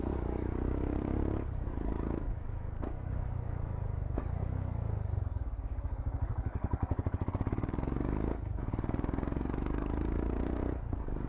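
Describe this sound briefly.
Royal Enfield Himalayan's single-cylinder engine running through a slip-on aftermarket exhaust under way. The revs rise and fall, with several brief throttle-off breaks.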